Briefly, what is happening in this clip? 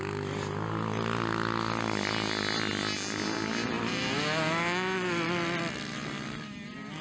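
Motocross dirt bike engines revving up and dropping back again and again as riders accelerate and ease off around the dirt track, with more than one bike heard at times.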